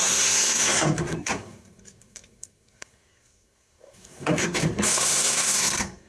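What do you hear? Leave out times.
Power drill/driver running sheet-metal screws through the galvanized single-wall vent pipe into the furnace's flue collar, securing the pipe back in place.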